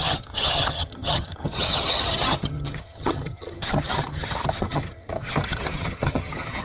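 A cordless drill-driver runs in a few short bursts, driving T20 screws into a plastic dashboard trim panel. After that come light clicks and the rubbing of a cloth wiping the plastic.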